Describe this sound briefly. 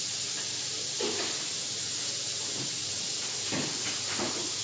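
A steady high hiss of background noise, with a few faint short knocks now and then.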